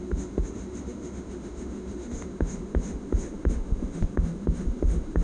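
Oil pastel rubbing across drawing paper in short, quick strokes, about three a second, close to the microphone. The strokes are fainter for a moment in the middle.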